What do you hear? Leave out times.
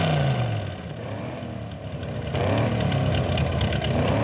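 Rat rod engine revved in repeated blips, its pitch rising and falling, with loud rushes of exhaust noise at the peaks; it is being revved to throw exhaust flames.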